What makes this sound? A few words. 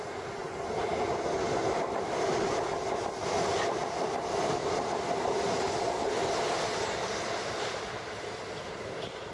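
diesel locomotive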